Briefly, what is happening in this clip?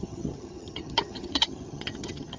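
Scattered light metallic clicks and clinks from a stainless steel camping pot on a gas cartridge stove, over a steady low rumble.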